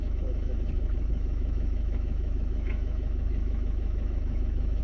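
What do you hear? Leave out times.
Vehicle engine idling, a steady low rumble.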